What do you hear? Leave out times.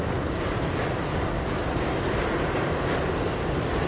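Norfolk Southern double-stack container train, led by an AC44C6M diesel locomotive, running across a girder bridge: a steady loud mix of engine and wheel noise.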